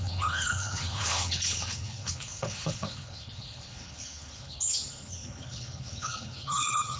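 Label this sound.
animal calls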